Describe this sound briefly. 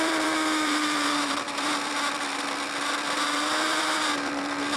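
Onboard sound of a track motorcycle's engine at high revs under speed.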